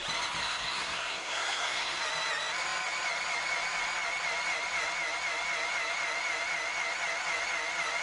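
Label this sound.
power drill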